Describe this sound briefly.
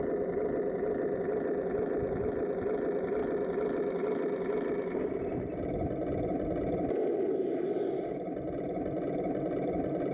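Tamiya M26 Pershing radio-controlled model tank driving, its simulated tank-engine sound running continuously from the onboard speaker along with the drive gear and tracks. The engine sound shifts in pitch and level several times as the tank moves and manoeuvres.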